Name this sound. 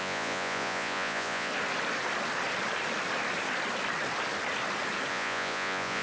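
audience applause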